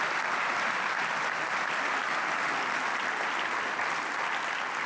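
Large indoor audience applauding steadily, easing off slightly near the end.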